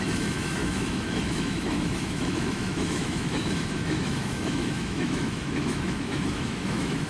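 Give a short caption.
Freight cars rolling past: a steady rumble of steel wheels on rail, with clickety-clack clicks over the rail joints and a faint thin squeal from the wheels.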